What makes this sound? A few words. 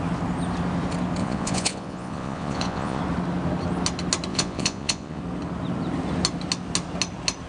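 fuel pump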